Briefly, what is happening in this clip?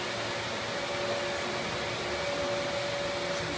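Cooling fans of supercomputer racks running with a steady, dense whoosh and a faint constant hum, while the system's control node initialises the hardware.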